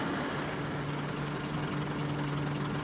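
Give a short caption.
Heritage diesel multiple unit on the move, heard from an open carriage window: diesel engine running, with rail and wind noise.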